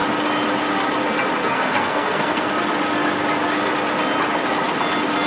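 Industrial twin-shaft shredder running empty, its steel cutter discs turning with a steady mechanical rattle over a constant motor hum.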